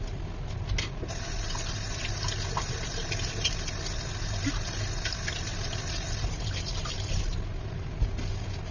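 Water running from a tap, starting about a second in and stopping near the end, with a few small clicks and splashes. A low steady hum sits underneath.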